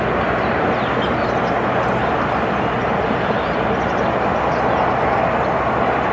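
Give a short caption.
Distant freight train of loaded car-carrier wagons, hauled by a class 253 Bombardier Traxx electric locomotive, rolling past with a steady noise of wheels on rails.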